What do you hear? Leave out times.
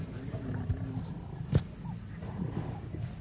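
Lionesses growling as they hold down and throttle a sable antelope bull at a kill.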